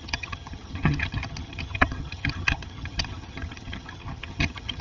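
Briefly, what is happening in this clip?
Running footsteps and a Thule jogging stroller rattling as it is pushed along a paved path: irregular clicks and knocks over a steady low rumble of wind on the microphone.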